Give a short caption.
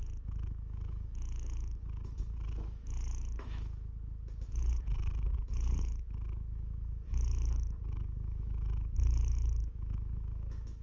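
A sleeping domestic cat purring close to the microphone.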